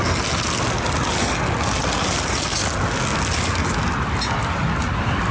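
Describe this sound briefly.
Outdoor background noise: a steady low rumble.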